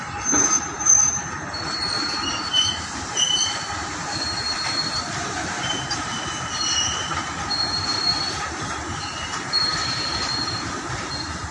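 Freight train of loaded open coal wagons rolling past, a steady rumble of wheels on rail with short high-pitched wheel squeals coming and going; the loudest squeals come about half a second in.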